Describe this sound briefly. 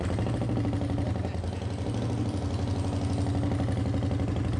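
2003 Harley-Davidson Fat Boy's carbureted V-twin running just after its first start in two to three years, with engine noise that the mechanic thinks is probably the compensator and hopes is not the balancers.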